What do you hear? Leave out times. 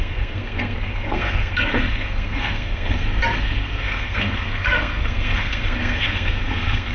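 Sliced onions, bell peppers and green beans sizzling steadily in hot oil in a metal pan while being stir-fried with chopsticks, with scattered sharp clicks of the chopsticks against the pan.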